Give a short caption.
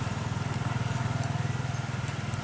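A motor running steadily with a low, even hum, broken by a few sharp clicks.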